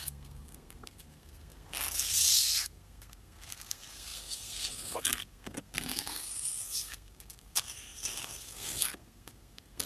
Sound effects > Objects / House appliances
Paper Shuffle and Slide noises
Wiping and sliding pieces of paper around on different surfaces and with various speeds. Recorded for infographics with text sliding in and out in grungy style.
up, magazine, paper, rough, newspaper, rip